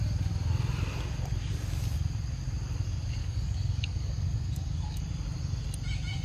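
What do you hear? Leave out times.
Forest ambience: a steady high insect drone over a constant low rumble.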